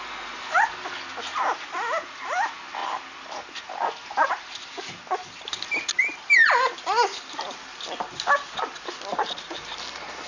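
Eight-day-old Rhodesian Ridgeback puppies whimpering and squeaking in a quick string of short high calls, with one longer whine falling steeply in pitch about halfway through.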